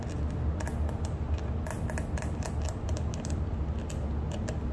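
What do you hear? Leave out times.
Fingernails tapping and clicking on skincare bottles, their metal caps and the plastic packaging tray. The taps come in a steady run of small, irregular clicks over a low, even hum.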